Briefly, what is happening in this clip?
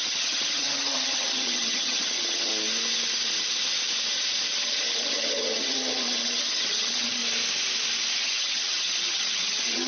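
Angle grinder grinding the steel of a brush-cutter blade.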